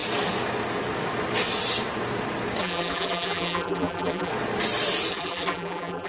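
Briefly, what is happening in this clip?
Harbor Freight bench belt sander running steadily while a piece of wood is pressed against the moving belt again and again.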